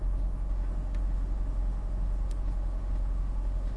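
Steady low hum inside a car cabin, with a few faint clicks as soda is gulped from a plastic bottle.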